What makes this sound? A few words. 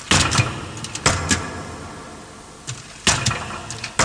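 knock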